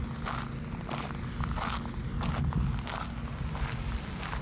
Soundscapes > Nature
walk in park near water (1)
A walk in the park near water in Texas
gravel, Nature, walk, footsteps, water